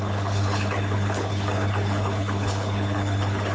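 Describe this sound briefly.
Bosch VarioPerfect WAQ283S0 washing machine turning its drum during a Cottons 40 wash.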